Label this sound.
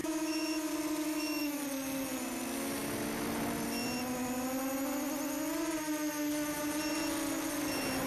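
quadcopter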